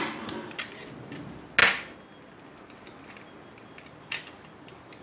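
Plastic toy air guns handled on a wooden table: a short clatter of hard plastic near the start, one sharp click about one and a half seconds in, and a faint tick later on.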